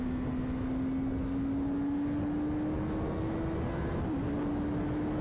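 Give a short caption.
Kawasaki Z900 inline-four with an Arrow titanium slip-on exhaust pulling hard at high speed. Its note climbs steadily and dips briefly at each of a few upshifts, under heavy wind rush over the microphone.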